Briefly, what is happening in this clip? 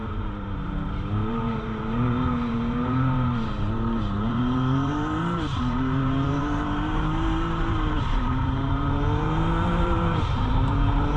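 Can-Am side-by-side engine heard from inside the cab under racing throttle, its pitch climbing in repeated runs down the straights and dropping off sharply each time the throttle is lifted for a corner.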